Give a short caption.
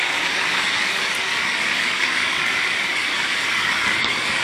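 N gauge model train running along the track, heard from a camera riding on it: a steady whirring hiss from its motor and wheels, with scattered small clicks.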